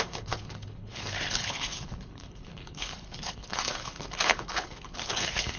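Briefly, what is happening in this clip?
Sports card packs being opened and the cards handled: wrappers crinkling and tearing, and cards sliding and shuffling, in a string of short rustling bursts.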